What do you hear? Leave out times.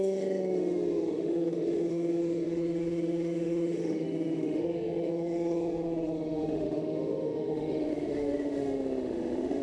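Simulated V8 engine sound from a Reely V8 sound module in a 1:10-scale RC crawler, played through its small onboard speaker.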